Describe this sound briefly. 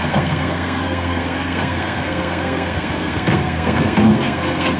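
2014 Bobcat S530 skid steer loader's 2.4-litre four-cylinder diesel running steadily as the loader works its bucket and drives on gravel.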